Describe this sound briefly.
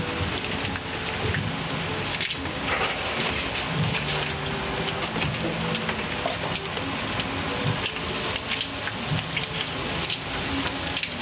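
Meat and tomato sauce sizzling and bubbling in a hot metal wok, a steady crackling hiss, with scattered clicks and scrapes of a spatula in the pan and a low hum that comes and goes.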